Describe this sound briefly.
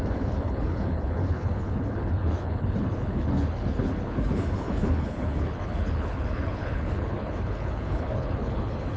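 Freight train cars (autoracks and boxcars) rolling past: a steady rumble of steel wheels on the rails.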